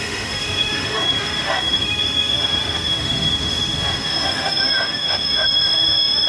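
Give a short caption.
A train rolling past with its steel wheels squealing on the rails.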